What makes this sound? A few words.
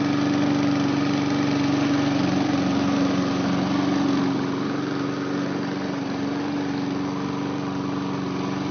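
engine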